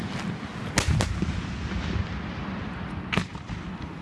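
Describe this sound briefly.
Fireworks display: aerial shells bursting in a rapid, irregular series of sharp bangs, over a steady low rumble.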